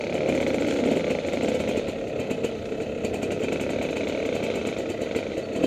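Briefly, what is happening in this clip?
Motocross bike engine running at low, varying revs while riding over a rough, grassy trail, with frequent light clicks and rattles.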